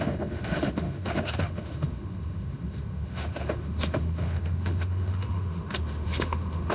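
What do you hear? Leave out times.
Clicks, knocks and rustles of a cabin air filter being swapped by hand in a 2005 Toyota Celica.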